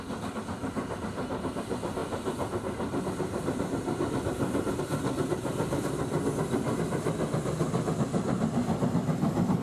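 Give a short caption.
J94 0-6-0 saddle-tank steam locomotive working a freight of steel mineral wagons: its exhaust grows louder as it approaches and passes.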